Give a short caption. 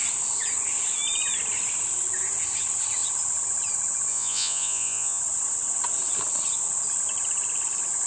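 Steady high-pitched insect chorus, with faint squeaky, wheezy calls from a flock of wattled starlings.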